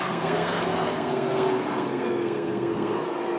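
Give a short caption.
Several dirt-track modified race cars' engines running together on the track, a loud, steady sound whose pitch rises and falls as the cars accelerate, lift and pass.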